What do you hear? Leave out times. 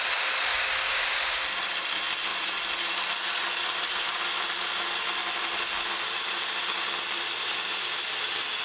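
Einhell 700 W corded circular saw fitted with a Graff Black diamond cutting wheel, spinning up and cutting a long straight line through steel plate with a steady, high-pitched grinding whine.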